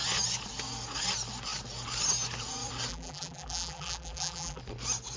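Cloth rubbing and scraping over the phone's microphone as the robot arm drags the phone across bedding, in uneven scratchy sweeps over a steady low hum.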